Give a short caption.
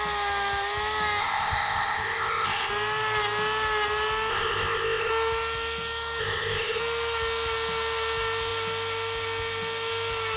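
Die grinder spinning a spiral-roll abrasive against a brazed fillet on a steel bicycle frame, smoothing the joint. It makes a steady whine that dips and wavers in pitch as it is pressed into the work, holds a little higher when eased off.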